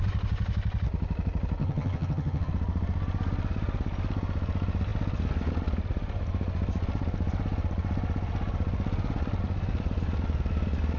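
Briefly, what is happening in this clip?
Yamaha XT660Z Ténéré's single-cylinder engine running steadily, a dense run of low thumping pulses.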